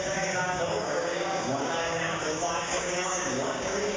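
Electric short-course RC trucks racing on an indoor track, their motors whining and rising and falling in pitch, with knocks of the trucks on the wooden jumps.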